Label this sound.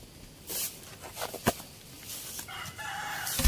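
rooster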